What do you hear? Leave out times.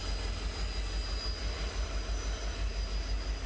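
Double-stack container well cars rolling past with wheel noise, their wheels squealing high and steady.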